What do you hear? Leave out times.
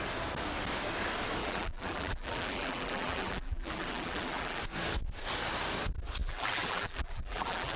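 River rapids rushing around a raft in white water, with wind buffeting the microphone in low gusts. The sound drops out for an instant several times.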